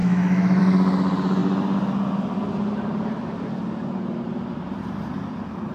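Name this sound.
car engine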